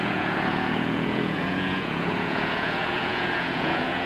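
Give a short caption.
Quad ATV engines running and revving, their pitch climbing and falling again and again as they are ridden under load through sand and water.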